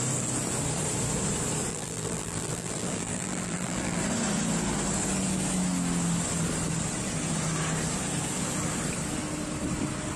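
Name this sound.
truck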